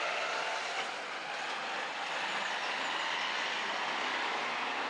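Late-1970s Kenworth W900 truck's diesel engine running steadily as the truck drives away, fading off toward the end.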